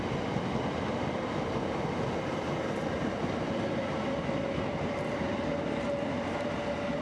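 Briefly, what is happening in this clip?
Two coupled Class 378 Electrostar electric multiple units running through the station at speed.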